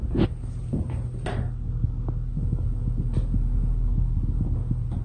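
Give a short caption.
A steady low hum with scattered soft knocks and clicks, the sound of someone walking through an empty room while handling the camera.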